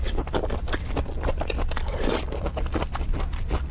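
Close-miked chewing of a long green chili pepper in chili sauce: rapid crisp crunches mixed with wet mouth sounds, with a louder, noisier crunch about two seconds in.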